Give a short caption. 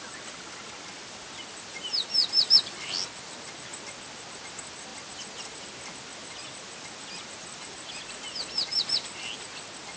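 Wild birds calling in bush.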